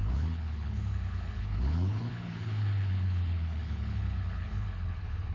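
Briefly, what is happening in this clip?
Dodge pickup's Cummins diesel engine heard at the tailpipe of a new 4-inch Banks Monster cat-back exhaust with muffler: idling steadily.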